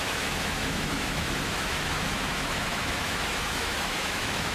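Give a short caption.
Steady hiss of heavy rain in a thunderstorm.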